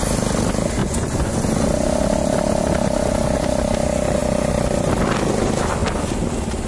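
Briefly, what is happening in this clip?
A motorcycle riding along a dirt track, its engine note swelling and easing off several times over a steady rumble.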